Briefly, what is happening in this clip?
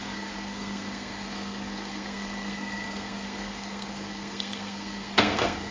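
Wonton skins frying in a pan of oil, a soft steady sizzle over a steady low hum, with a few knocks of a plastic skimmer against the pan.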